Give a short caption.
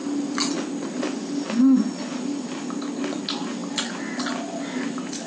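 Crisp, dry panipuri (puri) shells cracking and crunching as they are broken open and bitten.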